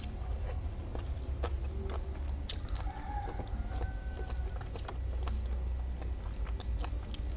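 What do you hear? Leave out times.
Close-miked eating: biting and chewing food, with crunchy bites and many small mouth clicks, over a low steady hum.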